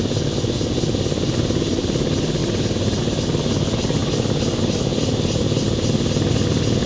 秀林鄉銅門村, Hualien County - Rest area
Construction Noise, Cicadas sound, Traffic Sound, The weather is very hot
Zoom H2n MS+ XY
Hualien County, Sioulin Township, 榕樹